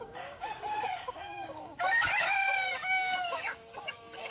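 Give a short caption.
A large flock of chickens clucking, with roosters crowing again and again; the loudest bouts of calls come in several waves. Frequent short clicks and rustles run underneath.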